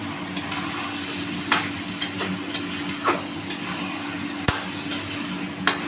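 Metal spatula stirring chicken in a metal kadai over a steady frying sizzle, scraping and clacking against the pan at irregular moments, roughly once every half second to a second.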